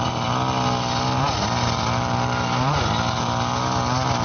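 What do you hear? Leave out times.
Engine of a homemade circular saw bench running.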